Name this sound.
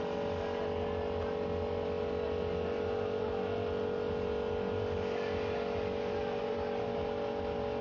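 pressure washer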